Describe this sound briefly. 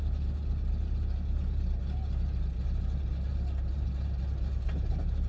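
Drag-race Dodge Dart's engine running at a steady low idle as the car creeps forward.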